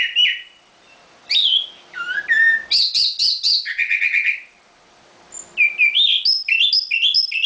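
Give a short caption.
Red-billed leiothrix (Chinese nightingale) singing.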